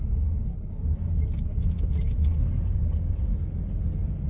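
Low, steady rumble of a vehicle rolling slowly across a parking lot, engine and tyre noise heard from inside the cabin, with a few faint ticks.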